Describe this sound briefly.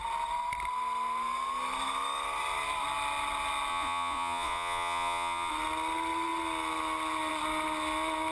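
2008 Yamaha R6's inline-four engine running hard on a race track, with wind rushing over the microphone. The engine pitch rises and falls as the bike accelerates and slows.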